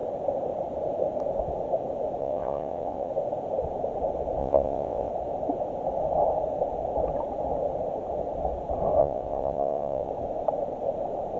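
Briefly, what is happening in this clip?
Stream water flowing, heard underwater as a steady, muffled rushing.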